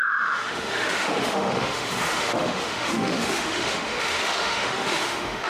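Sheets of paper rustling and shuffling on a lectern as they are handled. Near the start there is a brief high tone that slides downward.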